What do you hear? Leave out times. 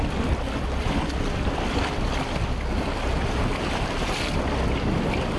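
Strong wind buffeting the microphone over choppy water, a loud, steady rush with waves splashing underneath.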